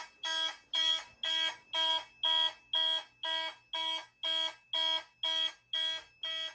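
Fire alarm system horns sounding in alarm after a smoke detector on the system is tripped. They blast in an even pulsed pattern of about two short, shrill blasts a second.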